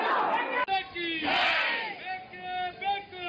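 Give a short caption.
A packed crowd of men shouting and clamouring all at once.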